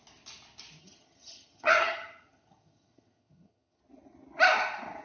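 English bulldog barking twice, two short pitched barks about three seconds apart, the second slightly longer.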